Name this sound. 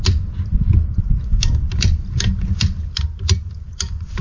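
pipe cutter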